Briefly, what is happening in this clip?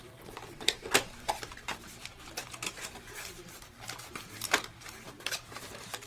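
Plastic shrink wrap being torn and crinkled off a sealed box of trading cards.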